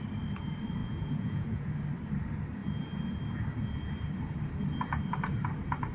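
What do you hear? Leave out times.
Steady low background rumble.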